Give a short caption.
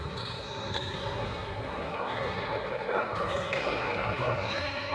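Indoor five-a-side football game in a large sports hall: players shouting to each other, with echo, and the ball thudding and bouncing on the wooden court again and again.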